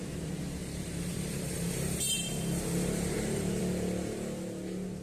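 An engine running steadily, a low hum that does not change, with a brief quick rattle of small clicks about two seconds in from handling the phone's circuit board.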